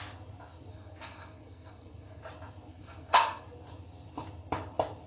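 Flat metal spatula pressing a sticky date-and-nut mixture into an aluminium tin, with scattered scrapes and clicks of metal on the tin. One sharp knock about three seconds in is the loudest.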